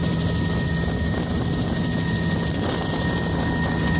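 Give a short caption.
Helicopter in flight heard from inside the cabin: a loud, steady rotor and engine noise with a low hum and a high whine that fades in and out.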